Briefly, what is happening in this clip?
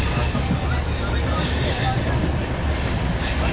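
Indian express passenger train running after pulling out of a station: steady wheel-on-rail rumble and running noise.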